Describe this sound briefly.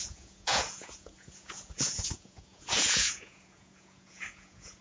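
Clear plastic film wrapped around a new gas stove rustling and crinkling in several short bursts.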